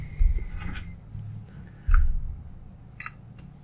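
Handling noise as a paracord bracelet is worked off a paracord jig: a few soft low knocks and light clicks, the loudest knock about two seconds in.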